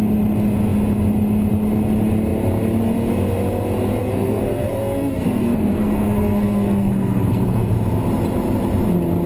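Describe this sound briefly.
BMW E36 M3's 3.0-litre straight-six engine running hard under load, heard from inside the cabin. The engine note holds high and climbs slowly.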